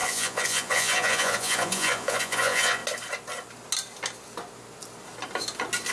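Chopsticks stirring and scraping melting sugar in a nonstick pot, with many quick clicks and taps against the pot; the sugar is melting into caramel on high heat. The stirring quietens a little after the middle.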